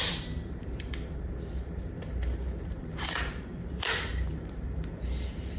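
A CO2 less-lethal marker being loaded and readied. A sharp pop with a short hiss trailing off comes first, then about three seconds later two sharp clicks under a second apart.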